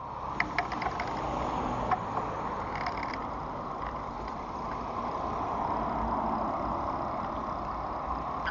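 Wind buffeting a bicycle-mounted camera's microphone while riding, a steady rushing noise mixed with road and tyre noise. A few small rattling clicks come through, near the start and again near the end.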